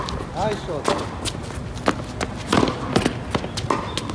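Tennis rally on a hard court: sharp pops of the racket strings meeting the ball, with ball bounces between them, one every half second to a second. The loudest pop comes about two-thirds of the way in.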